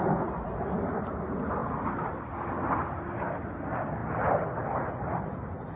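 Jet engine roar from Blue Angels F/A-18 Super Hornets flying over, a loud, steady rumble.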